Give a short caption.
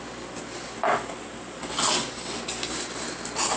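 A small wooden dollhouse stove being hand-sanded, rubbed back and forth on sandpaper.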